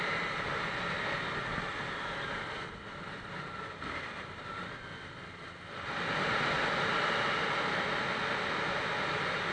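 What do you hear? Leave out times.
Motorcycle riding at road speed, heard from an action camera on the bike: the engine runs under a steady rush of wind on the microphone.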